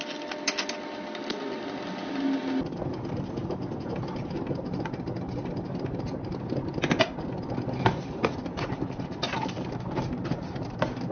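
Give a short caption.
Metal spoon stirring a thick cream sauce in a stainless steel skillet, clicking and scraping irregularly against the pan over a steady hiss of cooking.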